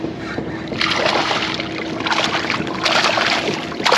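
Water splashing and sloshing beside a kayak in several uneven surges, the loudest near the end.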